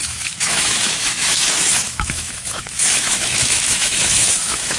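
Thin plastic glove crinkling and dry leaves rustling as a gloved hand sprinkles fertilizer around the base of a bean plant, with a sharp click a little over two seconds in.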